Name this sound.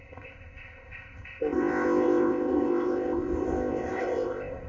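train horn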